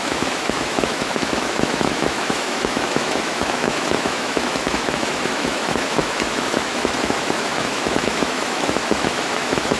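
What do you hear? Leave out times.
Steady rain falling: an even, dense crackle of drops hitting surfaces.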